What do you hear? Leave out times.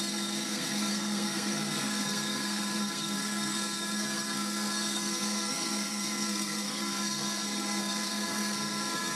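CNC router spindle running at a steady whine while cutting through a sheet of fibreboard.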